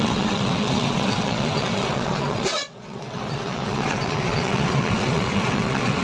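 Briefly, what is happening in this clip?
Heavy truck engine and road noise from inside the cab at highway speed, passing close alongside another truck.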